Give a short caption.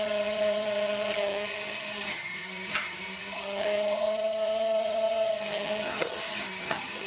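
Centrifugal juicer motor spinning at high speed and grinding produce as it is pushed down the feed chute. Its whine dips in pitch and recovers again and again, with five louder grinding spells.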